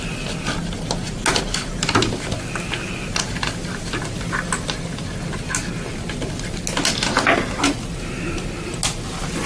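Scattered small clicks and taps of plastic and fiber being handled as white fiber pigtails are routed around a plastic splice tray and tucked into its clips, with a sharper cluster of clicks near the end.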